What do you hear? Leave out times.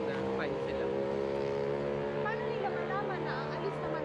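A motor vehicle's engine idling close by, a steady, unchanging hum with a few faint voices over it.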